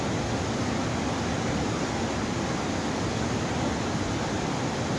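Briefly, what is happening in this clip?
Steady rush of muddy water pouring through a dam's open sluice gates and over the weir below.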